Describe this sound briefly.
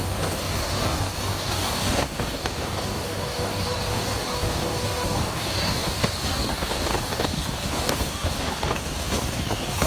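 Test Track ride vehicle running at speed on its outdoor track: a steady low rumble and rushing wind.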